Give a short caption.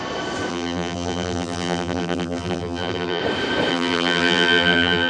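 A ČD electric multiple unit pulls away.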